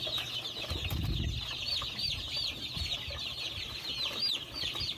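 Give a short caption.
A brood of young chicks peeping all together, a dense, unbroken high chatter of many overlapping chirps.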